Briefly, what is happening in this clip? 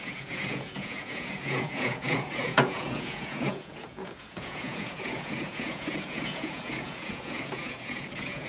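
Wire grill brush scrubbing the grates of a charcoal grill with fast back-and-forth strokes, cleaning them over the hot coals before cooking. The scrubbing comes in several bouts with short pauses between them.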